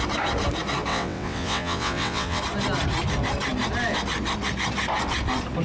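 A cobbler's hand tool scraping in quick, even strokes, several a second, starting about one and a half seconds in.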